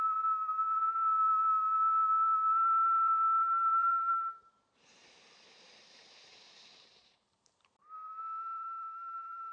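A woman whistling one long steady note as a slow breathwork exhale, stopping about four and a half seconds in. A soft deep inhale through the nose follows, and then the whistled exhale starts again on the same note, softer.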